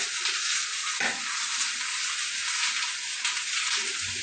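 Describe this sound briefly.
Food sizzling on a hot sizzler plate greased with ghee, under a steady hiss, while a spoon scrapes and clinks against a metal pot as food is served onto the plate.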